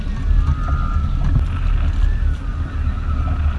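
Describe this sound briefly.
Fishing boat's engine running with a steady low drone, with wind noise on the microphone. A faint wavering high whine comes and goes over it.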